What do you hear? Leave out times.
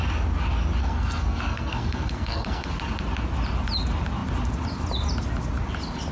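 A few short, high bird chirps over a steady low background rumble.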